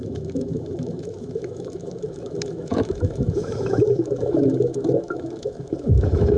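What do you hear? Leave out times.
Scuba diver breathing through a regulator underwater.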